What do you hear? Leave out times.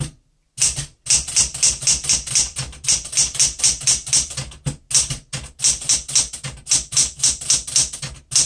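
Fast typing on a Smith-Corona Galaxie Deluxe manual portable typewriter, set to high touch pressure.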